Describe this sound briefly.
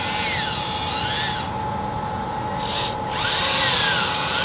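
Electric drive motors and gearboxes of an RC track loader whining in several spurts, pitch rising and falling as the tracks speed up and slow down, with a grinding hiss of gears and tracks in the dirt. A faint steady high tone runs underneath.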